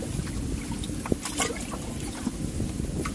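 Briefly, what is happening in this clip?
Water washing against a boat's hull at sea: a steady low rumble, with many short, sharp splashes and clicks scattered through it.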